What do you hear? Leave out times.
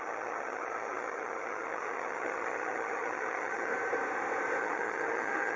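Two-car diesel railcar set running away from a station, its engine and wheels on the rails making a steady rushing noise that grows steadily louder.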